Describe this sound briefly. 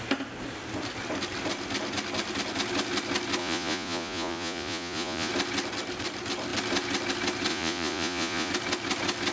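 Industrial sewing machine running at speed, stitching with a fast, even rattle.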